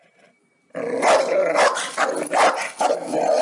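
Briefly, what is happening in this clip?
Angry dogs barking and growling.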